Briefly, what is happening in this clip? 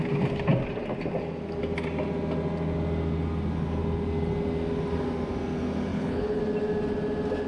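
Takeuchi excavator's diesel engine running steadily close by, with a steady whine over the engine hum, and scattered clanks and knocks as the steel bucket works among broken concrete rubble.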